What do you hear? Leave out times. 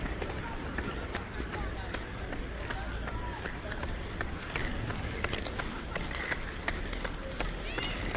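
Outdoor street ambience: indistinct chatter from a crowd of onlookers and a steady patter of steps on asphalt, with a low wind rumble on the microphone.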